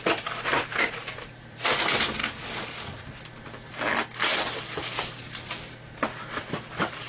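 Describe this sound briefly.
Trading-card boxes and their packaging handled on a table: scattered clicks, taps and short crinkling, tearing rustles at irregular intervals, over a steady low hum.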